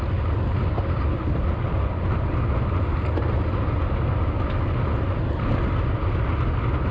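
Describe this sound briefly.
Steady, loud wind rumble on the microphone of a handlebar-mounted camera on a road bike moving at about 60–70 km/h, mixed with road noise from the tyres.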